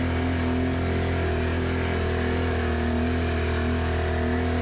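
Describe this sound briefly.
ATV engine running under way.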